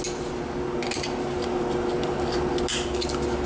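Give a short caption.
Scattered light metallic clicks and scrapes as a screwdriver tip works against the core inside a machined-open Hurd 40 mm padlock body, over a steady low hum. The core stays stuck, which is put down to metal burrs holding it.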